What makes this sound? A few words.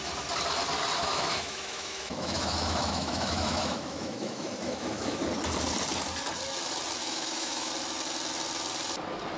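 toy train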